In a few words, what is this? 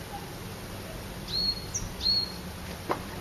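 bird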